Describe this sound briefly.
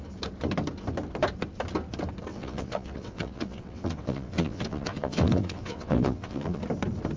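Heavy rain with hail: a steady rain hiss packed with many sharp ticks and knocks of hailstones striking hard surfaces.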